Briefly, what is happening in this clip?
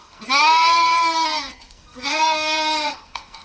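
Sheep bleating.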